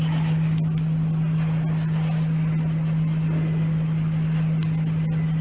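Steady low electrical hum, with faint scratches of a coloured pencil on paper now and then.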